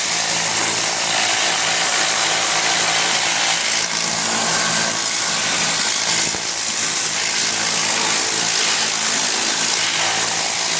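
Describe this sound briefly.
Compressed air hissing steadily from a Tornador air-powered cleaning gun being worked over an engine bay, with a steady low hum underneath.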